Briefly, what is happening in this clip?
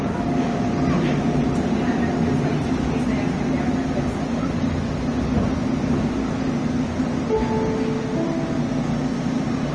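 Calgary CTrain light-rail train running along the track, heard from inside the car: a steady rumble with a constant low hum from the running gear and motors.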